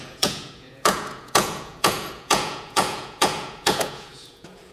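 A hammer tapping on the nuts threaded onto the ends of a Pontiac's front hub mounting bolts to drive the bolts out, the nuts keeping the threads from being damaged. About nine sharp strikes, roughly two a second, each with a short ring, stopping about four seconds in.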